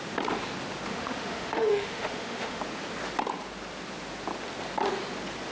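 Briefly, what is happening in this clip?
Tennis ball hit back and forth in a long baseline rally on a hardcourt.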